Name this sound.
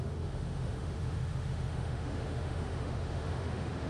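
diesel locomotive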